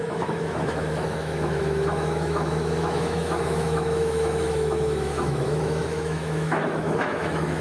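Bobcat S250 skid-steer loader's diesel engine running steadily as the loader drives forward with logs in its grapple, the pitch dipping briefly a little past the middle. A couple of knocks near the end.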